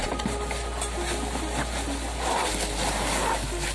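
Rustling and scraping of a cardboard box being cut open and a plastic-wrapped stainless steel kettle being pulled out of it, with a louder rustle about two and a half seconds in.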